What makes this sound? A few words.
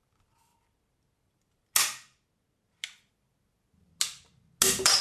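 shotgun safety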